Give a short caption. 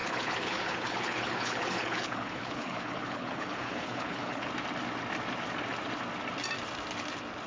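Spicy braised pork ribs and rice cakes simmering in sauce, a steady bubbling sizzle.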